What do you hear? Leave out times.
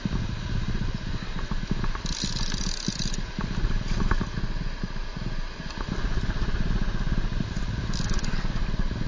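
Wind buffeting an outdoor action-camera microphone in an uneven low rumble, with small clicks and scrapes.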